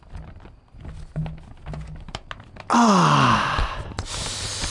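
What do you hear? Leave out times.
A paper takeaway bag rustling and crinkling faintly.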